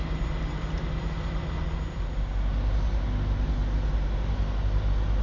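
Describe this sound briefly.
Tractor-trailer with a B-train of curtain-side trailers driving past.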